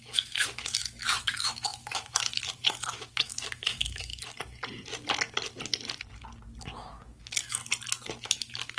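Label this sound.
chewing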